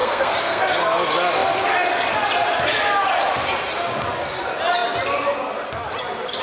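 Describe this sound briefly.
Live basketball game sound in a large gym: the ball bouncing on the hardwood court, sneakers squeaking, and players and crowd shouting, echoing in the hall.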